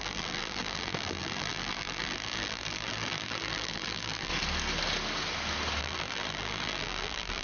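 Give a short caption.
Model passenger train running on its track: a steady rolling rumble and rattle of the wheels and motor.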